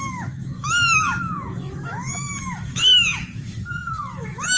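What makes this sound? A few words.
kitten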